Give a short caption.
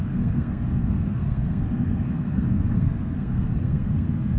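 Steady low rumble of an airliner cabin in flight: engine and airflow noise heard from inside the cabin.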